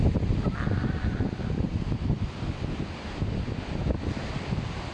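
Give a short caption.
Wind buffeting the phone's microphone in gusts over the steady wash of surf breaking and running up the shore.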